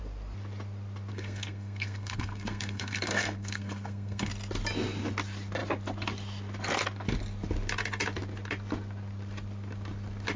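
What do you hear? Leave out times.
Scattered clicks, knocks and light metallic clatter as the metal chassis of a Tandberg Sølvsuper 12 radio amplifier is handled on a workbench and its bottom-plate screws are undone with a screwdriver.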